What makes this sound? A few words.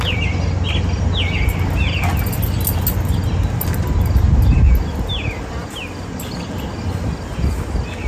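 bird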